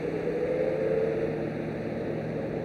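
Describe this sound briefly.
A car driving along a street.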